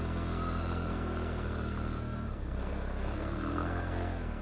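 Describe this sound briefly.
An Arctic Cat F1100 four-stroke snowmobile engine revving up and easing off as the sled pulls away and carves, over a steady engine drone.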